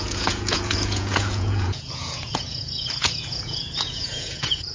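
Footsteps on a rocky hillside path, a sharp click at each step, about one step every half to three-quarters of a second. Insects buzz steadily and high behind them, and a low steady hum cuts off about two seconds in.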